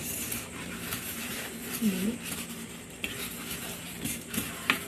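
Styrofoam packing inserts and plastic foam wrap rustling and scraping against a cardboard box as they are handled, with scattered clicks and a sharp knock about four and a half seconds in.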